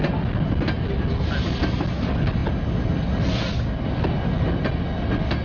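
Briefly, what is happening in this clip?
Freight train of covered hopper cars rolling past, shoved by Norfolk Southern diesel locomotives.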